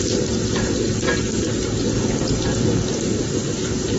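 Pancake batter with bacon bits sizzling faintly on a hot electric griddle: a steady hiss with occasional light crackles.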